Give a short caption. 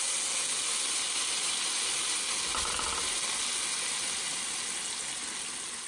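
Hot oil with tempered spices sizzling loudly as a yogurt kadhi mixture is poured into the pan. It starts suddenly and slowly dies down as the liquid cools the oil. This is the "really good sizzle" that shows the oil was hot enough.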